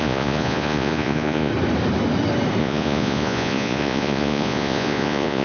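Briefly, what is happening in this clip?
Double-stack container train's well cars rolling past: a loud, steady rumble and clatter of steel wheels on the rails, with faint high squeals coming and going.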